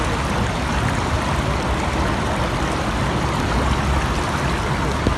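Shallow stream running over a stony bed: a steady rush of water.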